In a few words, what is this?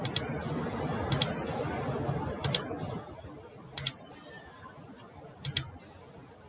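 computer mouse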